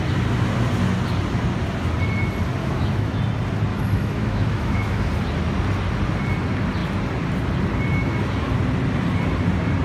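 Steady din of busy road traffic.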